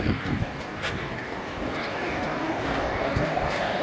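Steady noise of road traffic from the street above, with some wind on the microphone; a faint drone builds slightly toward the end.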